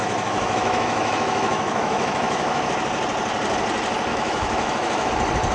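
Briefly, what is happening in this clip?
Garden tractor engine running steadily as the tractor is driven slowly.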